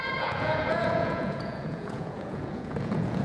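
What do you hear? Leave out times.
Basketball game in a gym.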